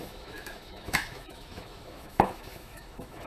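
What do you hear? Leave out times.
Hands handling and turning a cardboard retail box: scattered sharp taps and knocks of fingers and the box against the cardboard, with softer brushing and rubbing between them.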